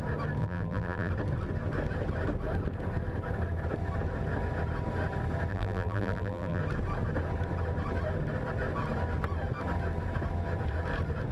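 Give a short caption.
Race ATV engine running continuously under load, its note rising and falling with the throttle. It sounds loud and muffled, with little above the low and middle range.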